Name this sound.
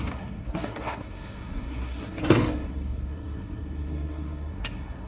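knock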